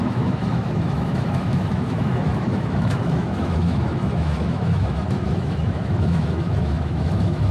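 Wooden roller coaster train rolling along its curving track: a steady low rumble of the wheels on the rails, with a few light clacks.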